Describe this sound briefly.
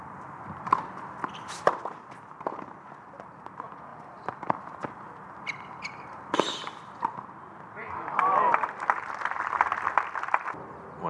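Tennis ball struck by rackets and bouncing on a hard court, as a run of sharp separate hits.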